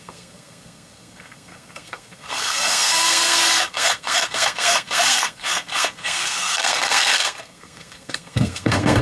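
Cordless drill with a socket extension driving a bolt into a chainsaw body. It runs steadily for about a second, then in many short trigger bursts over the next few seconds. A few dull knocks follow near the end.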